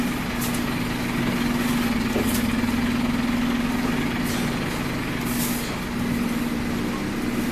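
Scania-chassised Optare Olympus double-decker bus's diesel engine idling, a steady hum heard from inside the lower deck that dips briefly about five and a half seconds in. Two short hisses of air sound, one just before the dip and one near the end.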